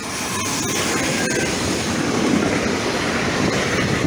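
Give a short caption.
Freight train of double-deck car-carrier wagons running past.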